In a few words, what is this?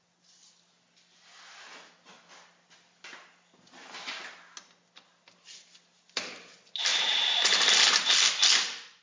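power tool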